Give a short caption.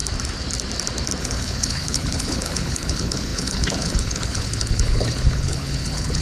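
Wind on the microphone and small waves lapping against a boat hull, with a fine crackle throughout.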